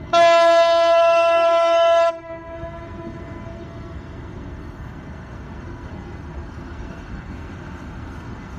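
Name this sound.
ship horn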